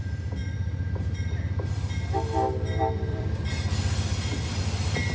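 Amtrak GE Genesis diesel locomotive approaching with its engine running, giving two short horn toots about two seconds in. The wheel and rail noise then swells as the train passes close.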